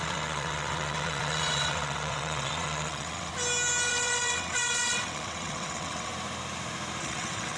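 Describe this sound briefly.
Sonalika tractor diesel engine running steadily.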